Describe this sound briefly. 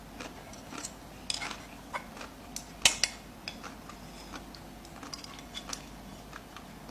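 Close-miked bites and chewing of a hard-shell taco, sharp brittle crunches at an uneven pace.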